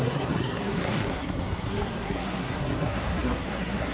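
Motorbike riding in town traffic: a steady, loud rumble of the bike's engine, road and wind noise, with surrounding traffic.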